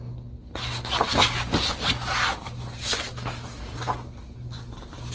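Paper pages of a large picture book being turned and handled: a stretch of rustling and crackling that starts just under a second in, with the loudest scrapes in the first half.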